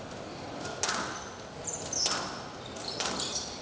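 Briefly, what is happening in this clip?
Squash rally.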